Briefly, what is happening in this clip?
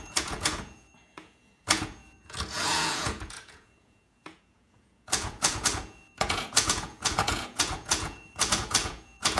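Zeta manual typewriter being typed on: runs of rapid key and typebar strikes broken by short pauses.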